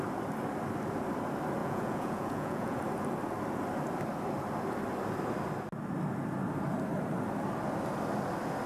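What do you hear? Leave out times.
Steady cabin noise of a Boeing 777-300ER in flight.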